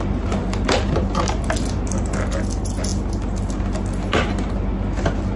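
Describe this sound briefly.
Light taps and clicks of cardboard blind boxes and small toys being handled.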